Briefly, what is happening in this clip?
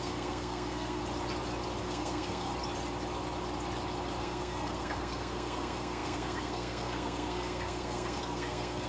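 Aquarium water bubbling steadily from air-driven bubble streams and a sponge filter's airlift pipe, with many small bubble pops and a steady low hum underneath.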